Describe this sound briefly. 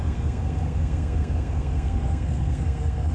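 Pickup truck driving slowly while towing a dump trailer loaded with about two to three tons of rock.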